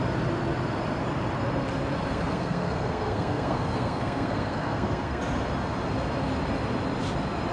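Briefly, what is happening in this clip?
Steady noise of city traffic heard from above the street, with no single vehicle standing out.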